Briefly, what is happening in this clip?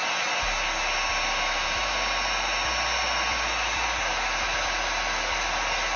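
Handheld electric heat gun blowing steadily while softening an action figure's plastic joints.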